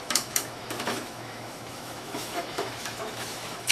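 A few light clicks and knocks from a small plastic NAS enclosure being handled and turned over in the hands, mostly in the first second and once more near the end, over a faint steady room hum.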